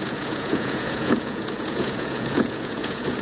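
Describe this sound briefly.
Heavy rain drumming on a car's roof and windshield, heard from inside the car.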